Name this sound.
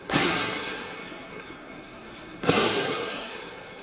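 impact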